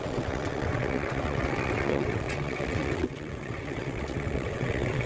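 Engine of a pickup truck running as it drives along, heard from its open cargo bed as a steady low rumble with road noise; the sound eases briefly about three seconds in.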